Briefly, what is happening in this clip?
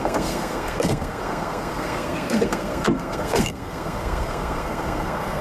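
A BMW E39 sedan's front passenger door being shut.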